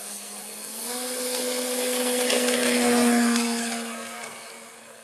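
Radio-controlled model airplane's motor and propeller at full power for a takeoff: a steady drone that steps up in pitch about a second in, grows louder as the heavily loaded plane rolls and lifts off, then fades as it flies away.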